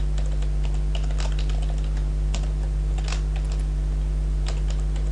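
Computer keyboard typing, faint and irregular, as a password is keyed in at a terminal prompt. A steady low electrical hum runs underneath.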